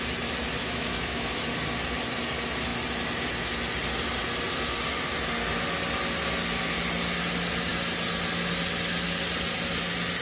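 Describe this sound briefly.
Steady hum and hiss of powered-up CNC shop machinery, with a few constant tones held throughout; a low hum shifts in pitch late on.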